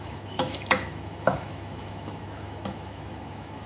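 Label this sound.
stirring spatula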